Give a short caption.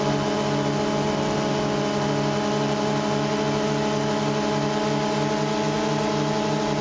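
DJI Phantom 2 quadcopter's motors and propellers humming steadily in flight, as picked up by the camera on board.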